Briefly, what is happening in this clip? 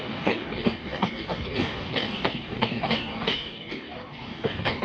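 Passenger train running along the track: a steady rumble of wheels on rail, broken by many sharp, irregular clicks as the wheels pass over rail joints.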